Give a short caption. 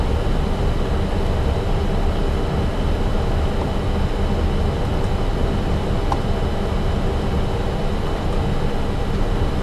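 Airbus A320 cockpit noise as the aircraft rolls on the ground after landing: a steady low rumble with hiss above it and a few thin, steady high tones.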